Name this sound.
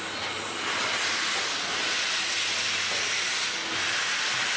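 steam locomotive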